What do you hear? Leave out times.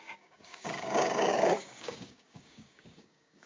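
Pit bull growling and vocalizing close to the microphone.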